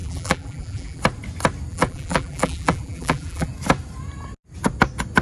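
Knife chopping garlic cloves on a plastic cutting board, mincing them finely: sharp knocks of the blade on the board. The chops are spaced out and uneven at first; after a brief silent gap near the end they come faster, several a second.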